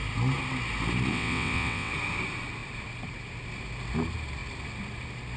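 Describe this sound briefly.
Toyota pickup truck's engine running at a distance as it wades through deep river water.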